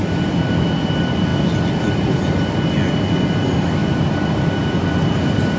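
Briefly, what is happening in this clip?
Airliner cabin noise: a steady low rumble of engines and airflow, with a faint thin whine held above it.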